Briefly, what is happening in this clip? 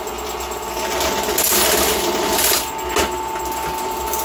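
Benchtop drill press running steadily.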